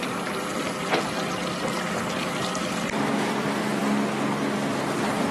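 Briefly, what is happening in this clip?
Outboard motor of a small fishing boat running steadily at cruising speed, with water rushing past the hull and churning in the wake.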